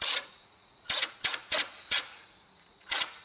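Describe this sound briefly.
Cordless drill driving a screw at an angle through a 2x4 to toenail it. It runs in short bursts that grow louder.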